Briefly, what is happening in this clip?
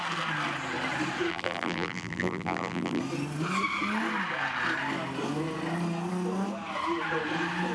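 Drift car in a gymkhana run, its engine revving up and down over and over as it slides around the cones, with tyres skidding and squealing on the tarmac.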